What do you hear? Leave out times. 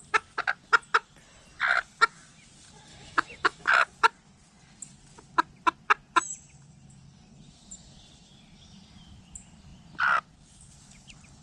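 Mallard ducklings peeping in quick runs of short, high notes, with a few louder single calls from a broody bantam hen.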